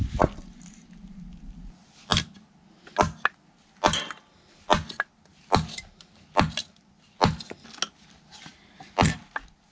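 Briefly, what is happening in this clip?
A short sledgehammer striking the back of a hatchet head to split dense plane-wood offcuts into kindling.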